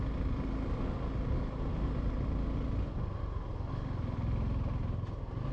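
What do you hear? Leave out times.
Motorcycle engine running while riding up a steep mountain climb, its note rising and falling, over a heavy low rumble.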